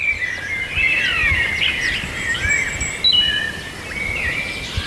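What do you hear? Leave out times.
Woodland birdsong: several birds chirping and whistling in short sweeping calls over a light background hiss.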